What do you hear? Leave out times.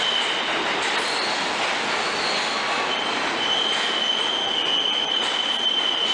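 New York City subway train running through an underground station, a loud steady rumble of steel wheels on rail.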